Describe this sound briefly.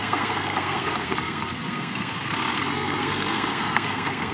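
Caterpillar D3K crawler bulldozer's diesel engine running steadily under working load as it shoves soil.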